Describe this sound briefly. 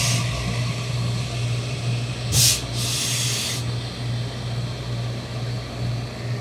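Industrial steam iron pressing wool trousers.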